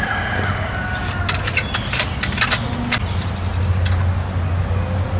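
Light clicks and knocks of fishing gear being handled on the floor of an SUV's cargo area as a fly rod in its sock is taken from its tube, a run of them about one and a half to two and a half seconds in, over a steady low hum.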